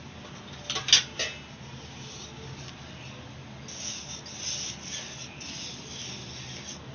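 Spatula stirring undissolved granulated sugar in water in a kadhai, the gritty crystals scraping against the pan bottom from about three and a half seconds in. A couple of sharp knocks about a second in, and a low steady hum underneath.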